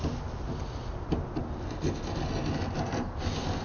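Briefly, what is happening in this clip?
Utility knife blade scoring thin wood veneer along a wooden block used as a straight edge.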